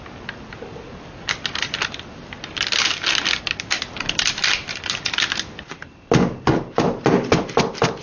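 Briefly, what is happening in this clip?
Silicone spatula spreading thick cake batter over parchment paper in a baking tin.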